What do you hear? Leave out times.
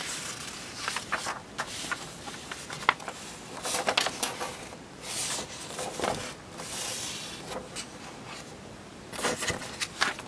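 Pages of a paper instruction booklet being turned and handled: a series of crisp paper rustles and flicks that come in irregular bunches.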